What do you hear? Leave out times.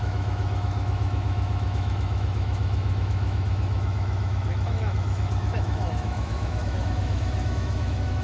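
A diesel locomotive engine idling with a steady deep hum, with people's voices in the background.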